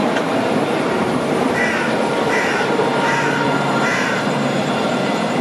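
A bird calling four times, one call about every three-quarters of a second, over steady street noise with a low hum.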